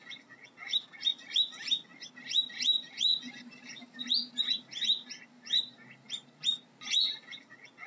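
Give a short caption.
Guinea pigs squeaking.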